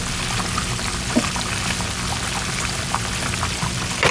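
Fish deep-frying in a pot of hot oil: a steady sizzle with light crackling. One sharp click about four seconds in, as metal tongs go into the pot.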